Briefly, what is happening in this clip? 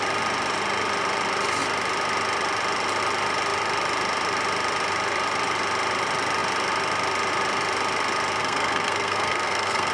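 Film projector running: a steady mechanical whirr with a few constant high tones, unchanging throughout.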